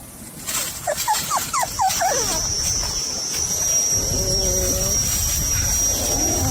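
Puppy whimpering: a quick run of short, high, falling yelps, then a few longer drawn-out whines.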